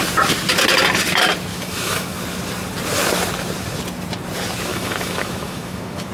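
Cookware being handled: a quick run of sharp metal clinks and knocks about half a second in, then softer tapping and scraping.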